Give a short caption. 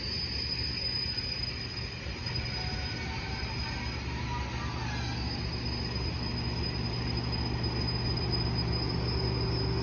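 Loco-hauled test train rolling by: coaches clattering over the rails.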